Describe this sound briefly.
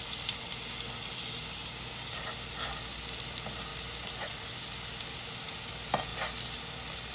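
Cornmeal-coated summer squash slices sizzling and frying steadily in a cast iron skillet, with a few short clicks of a metal slotted spoon against the pan as the slices are turned.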